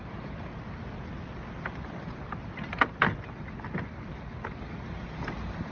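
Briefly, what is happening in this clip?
Steady low rumble of an Alberg 30 sailboat's inboard engine running slowly. Over it come a few sharp clinks and knocks.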